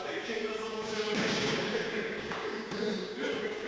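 Voices in a large, echoing room, with one loud thump about one and a half seconds in and a few lighter knocks after it.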